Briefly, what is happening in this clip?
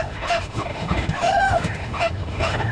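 Chickens clucking on and off. Scattered sharp knocks and taps from the bamboo being handled and fitted are the loudest sounds.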